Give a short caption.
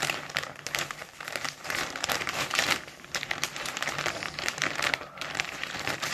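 Plastic courier mailer bag crinkling and rustling as it is pulled open by hand, an irregular run of crackles.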